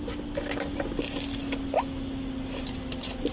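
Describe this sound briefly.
Scattered small clicks and taps of Lego plastic pieces being handled, pressed together and set down on a wooden tabletop.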